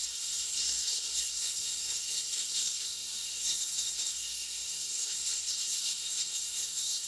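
Dremel 4000 rotary tool driving a carving burr through its flex shaft and grinding into wood: a steady high-pitched whine over the rasping hiss of wood being ground away.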